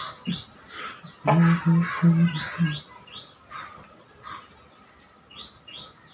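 Small birds chirping again and again in short falling notes. About one and a half seconds in, four short low notes come in an even row.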